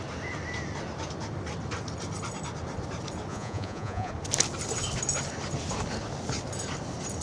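A large dog panting quietly while it plays with a fish on a line, under steady background noise.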